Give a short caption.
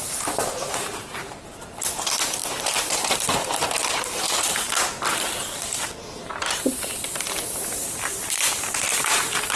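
Clear plastic protective film on a diamond painting canvas crinkling and rustling as hands lift, smooth and bunch it up, in irregular crackly bursts.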